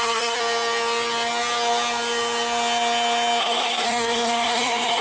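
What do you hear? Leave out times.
Dremel multi-tool running steadily as it cuts a slot through a trail camera's plastic door, its pitch wavering slightly as it bites.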